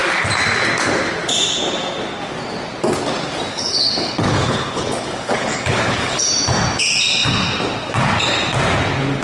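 Basketball bouncing on a hardwood gym floor as a player dribbles, a sharp knock about every second or so, with brief high sneaker squeaks in between.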